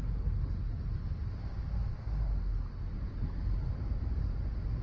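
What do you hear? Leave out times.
Mini Cooper S Roadster driving at low city speed: a steady low rumble of wind buffeting the microphone, mixed with road and engine noise.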